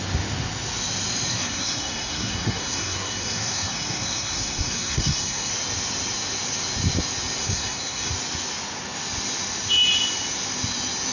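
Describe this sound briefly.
Steady hiss of room or fan noise, broken by a few light knocks and clicks as small fibre-splicing tools are handled.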